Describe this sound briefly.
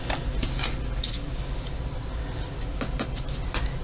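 Light, scattered taps and clicks from handling small paper cut-outs and a small ink tool on a desk.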